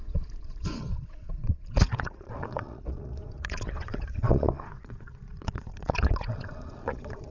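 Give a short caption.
Muffled underwater sound picked up by a diving camera: a steady rumbling wash of water with irregular sharp clicks and knocks scattered through it.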